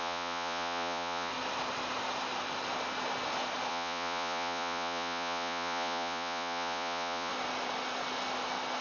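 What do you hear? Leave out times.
Electric motor and propeller of a SkyHunter FPV plane heard from on board: a steady whine over a rush of air.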